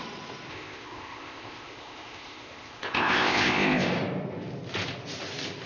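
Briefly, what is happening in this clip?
A cardboard box packed with canvas paintings is handled and dragged inside a metal dumpster.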